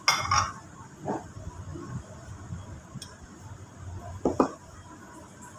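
Ceramic bowls clinking against each other and against plates as they are stacked on a table: a loud clatter near the start, a lighter knock about a second later, and a quick double clink about four and a half seconds in.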